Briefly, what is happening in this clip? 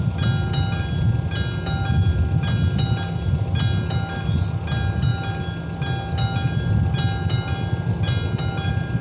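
Level-crossing warning bell of an AŽD 71 crossing signal (a classic electromechanical bell) ringing continuously in even, repeated strokes.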